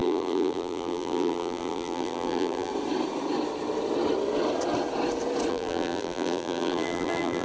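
Small electric motor and gearbox of a handmade RC model truck running under load with a steady rasping whir. The pitch bends briefly about three and a half seconds in.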